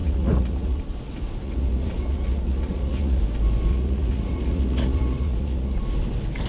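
Car driving on a snow-covered road, heard from inside the cabin: a steady low rumble of engine and tyres. Near the end it cuts to loud wind buffeting the microphone.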